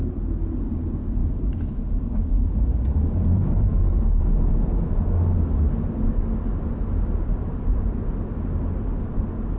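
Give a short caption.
Audi A4 Avant heard from inside its cabin as it pulls away and drives on: a steady low engine and road rumble that swells as the car moves off.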